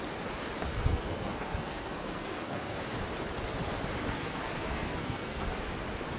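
Whitewater rapids rushing steadily around an inflatable raft, with a few low buffets of wind on the microphone.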